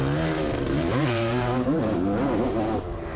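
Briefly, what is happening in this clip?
1988 Suzuki RM250's two-stroke single-cylinder engine revving up and down over and over as the bike is ridden hard, heard from on board the bike.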